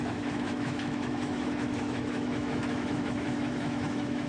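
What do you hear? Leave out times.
Mobile rock crusher running with a steady low hum.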